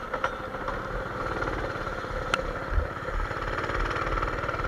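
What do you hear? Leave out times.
Motorized trike running under throttle over rough grass, its motor giving a steady tone over a rumble from the ground, with a few sharp clicks and rattles from the bumpy ride.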